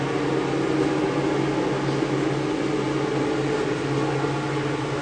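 Steady whirring of an electric fan or blower motor, with a low electrical hum under a rush of air. It starts abruptly and holds an even level.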